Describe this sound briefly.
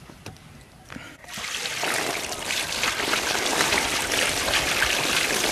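Running water splashing and sloshing.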